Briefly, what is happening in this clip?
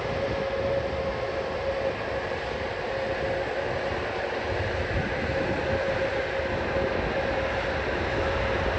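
Airbus A321neo jet engines running on the runway: a steady whine over a rushing rumble.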